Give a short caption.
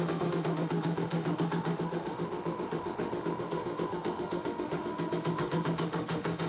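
CNY E900 computerised embroidery machine stitching a design.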